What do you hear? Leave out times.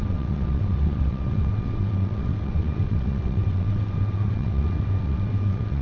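Steady cabin noise of a jet airliner descending, a low rumble of engines and airflow heard from a window seat over the wing, with a thin steady whine on top.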